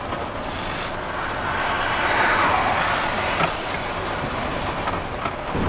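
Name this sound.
rain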